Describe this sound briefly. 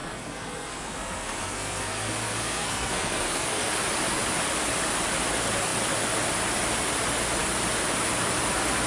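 Waterfall rushing.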